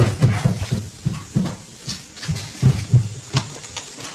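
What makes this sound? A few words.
thuds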